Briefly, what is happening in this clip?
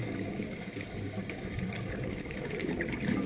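Muffled underwater noise picked up through a camera's waterproof housing: the rush and gurgle of a scuba diver's regulator breathing and exhaust bubbles, swelling and fading in slow waves, with fine crackle above it and a couple of sharp clicks.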